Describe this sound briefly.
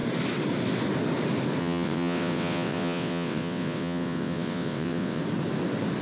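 Ocean surf breaking and washing up a sandy beach, with wind on the microphone.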